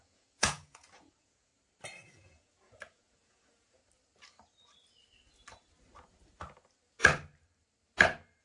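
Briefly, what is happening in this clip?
A heavy cleaver-like knife chopping raw chicken on a thick wooden log block: single sharp chops with long pauses between.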